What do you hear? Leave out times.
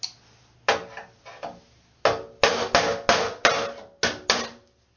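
Screwdriver and pliers knocking out a concentric knockout in the bottom of a steel breaker panel enclosure: clusters of sharp metal taps, clinks and scrapes as the steel slug is struck and worked loose.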